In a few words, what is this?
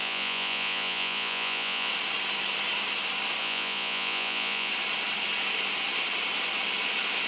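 table saw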